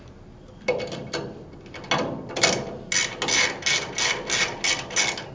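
Hand socket ratchet clicking faintly as the rocker cover screws are tightened. A few irregular strokes start about half a second in, then a steady run of short bursts about three a second.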